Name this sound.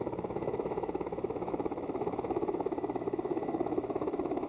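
helicopter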